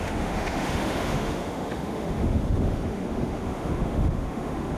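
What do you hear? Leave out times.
Wind buffeting the microphone in gusts, over the steady wash of breaking ocean surf.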